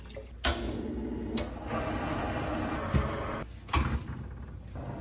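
Water poured from a plastic jug into a stainless-steel pot, a steady splashing pour lasting about three seconds. A sharp knock follows about three and a half seconds in, then a steady lower bubbling as the water boils near the end.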